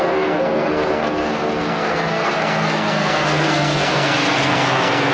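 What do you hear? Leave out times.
An Avro Shackleton flying overhead, its four Rolls-Royce Griffon V12 piston engines and six-bladed contra-rotating propellers making a loud, steady drone of several overlapping tones. The pitches shift slightly as it passes.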